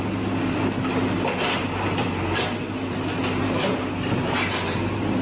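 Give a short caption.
JCB backhoe loader's diesel engine running steadily under load while its steel bucket scrapes, knocks and clanks against broken concrete slabs and rubble.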